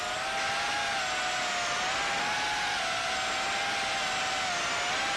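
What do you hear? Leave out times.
Electric motors of a small FPV quadcopter, heard close up from its onboard camera: a steady high whine whose pitch wavers up and down with the throttle.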